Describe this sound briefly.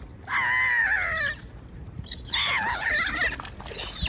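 Birds calling: a long run of loud, short calls, often coming in quick runs of two or three.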